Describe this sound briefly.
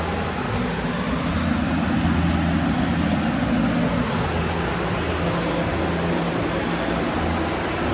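Steady background noise of a busy pit garage: indistinct voices and a constant low hum, with no engine running.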